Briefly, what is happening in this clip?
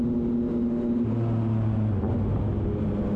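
Yamaha XSR900's inline three-cylinder engine running at cruise through a road tunnel.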